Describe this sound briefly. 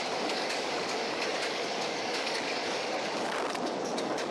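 Passenger express train running at speed over a river bridge, heard from aboard: a steady rumble and rush with the wheels clicking over rail joints.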